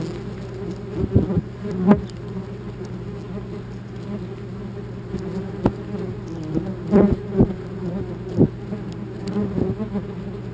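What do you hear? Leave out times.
Wasps buzzing around a nest close to the microphone, with frequent sharp taps as they bump against the camera housing.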